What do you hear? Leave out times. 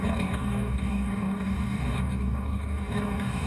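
Hexacopter's six BP Hobbies brushless motors and 12-inch propellers droning steadily in flight, heard from the camera on board.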